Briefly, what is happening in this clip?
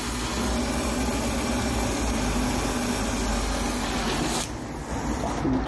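Gas brazing torch flame hissing steadily while brass is brazed with bronze filler.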